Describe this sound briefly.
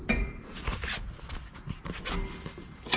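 Cast iron Dutch oven being lifted and turned on its bed of charcoal.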